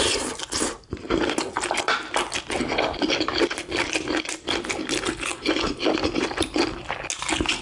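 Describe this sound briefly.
A person chewing and crunching food close to the microphone, in a continuous irregular run of small clicks and bites.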